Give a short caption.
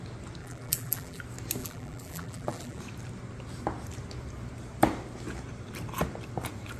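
A person chewing and biting food close to the microphone.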